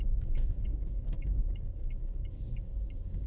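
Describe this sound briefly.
A car's engine and road rumble heard inside the cabin as the car turns slowly.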